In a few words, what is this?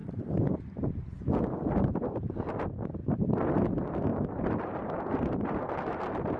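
wind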